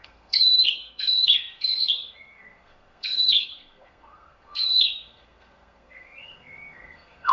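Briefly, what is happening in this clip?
White-rumped shama (murai batu) calling: clusters of short, sharp, high notes, repeated throughout.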